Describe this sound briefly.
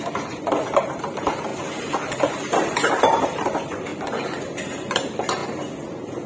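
Irregular clinks and knocks of a metal bar tool against a stainless steel cup as a cocktail is mixed.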